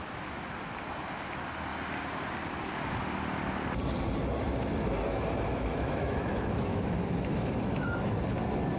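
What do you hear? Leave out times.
AnsaldoBreda Sirio tram heard from on board: a steady rumble of wheels on rails with a faint high electric whine.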